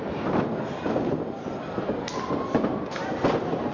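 Wrestlers' bodies slamming onto the ring canvas: about half a dozen sharp thuds and slaps in quick succession, over steady crowd noise.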